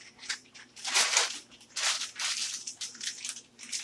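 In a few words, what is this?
plastic bag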